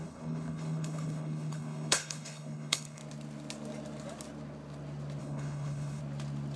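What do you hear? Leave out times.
A crane's engine running steadily under load.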